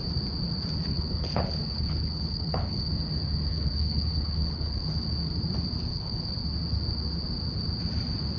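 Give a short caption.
Night insects trilling as one steady, unbroken high-pitched tone, over a faint low rumble.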